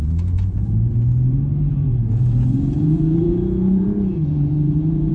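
Toyota GR Supra's B58 3.0-litre turbocharged straight-six accelerating, heard from inside the cabin, with its open-element intake letting more intake and turbo sound through. The engine note rises, dips at a gear change about one and a half seconds in, climbs again, then drops sharply at a second shift near the end and settles to a steady cruise.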